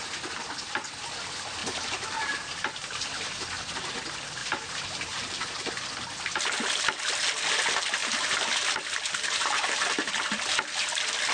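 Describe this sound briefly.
Open wood fire crackling under a wok, with sharp snaps over a steady hiss of simmering water.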